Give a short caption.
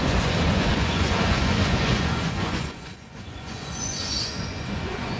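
Union Pacific freight train passing at speed behind a GE ES44AC and two EMD SD70ACE diesel locomotives.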